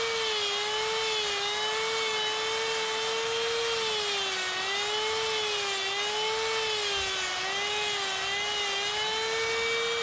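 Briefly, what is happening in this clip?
Electric rotary tool with a sphere burr, running at high speed and grinding into wood as the eyebrows of a carved bear are shaped. It gives a steady high whine whose pitch sags and wavers each time the burr is pressed into the wood.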